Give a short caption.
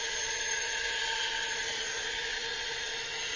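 Bergmann Stunner handheld car vacuum cleaner with a 150 W motor running steadily, a continuous high-pitched whine, as its nozzle sucks dust off a rubber floor mat.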